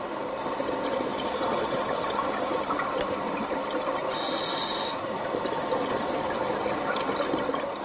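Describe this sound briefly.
Scuba diver breathing through a regulator underwater.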